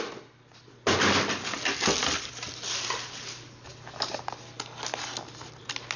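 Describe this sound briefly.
Plastic shrink-wrap being torn and crinkled off a cardboard trading-card hobby box, in several noisy stretches, with many short clicks and knocks as the box and its inner box are handled and opened.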